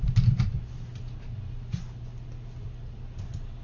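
Typing on a computer keyboard: a quick run of keystrokes in the first second, then a few scattered clicks, over a low steady hum.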